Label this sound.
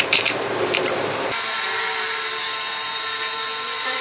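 screwdriver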